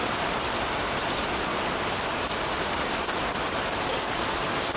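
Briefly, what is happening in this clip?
Steady heavy rain falling on window glass, a constant hiss dotted with many small sharp drop ticks.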